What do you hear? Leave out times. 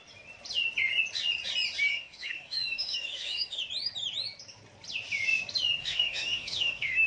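Oriental magpie-robin singing: long, rapid runs of varied whistled and chattering notes, broken by a few short pauses.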